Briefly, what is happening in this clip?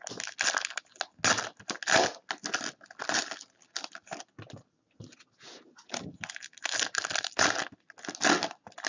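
Foil trading-card pack wrappers from Panini Prizm basketball hobby packs being torn open and crinkled by hand, in an irregular run of crackles and rustles.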